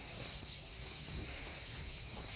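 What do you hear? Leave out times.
A chorus of cicadas in a steady, high-pitched, unbroken buzz, with footsteps on a road low underneath.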